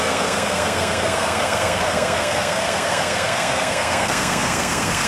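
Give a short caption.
New Holland CR8.80 combine harvester running steadily while harvesting grain, a dense, unbroken machine noise, with a tractor working alongside.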